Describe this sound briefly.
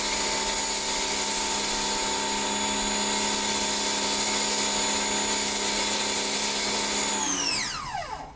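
Pressure washer running and spraying through a Harbor Freight foam cannon with its knob opened three quarters of a turn: a steady whine over the hiss of the foam spray.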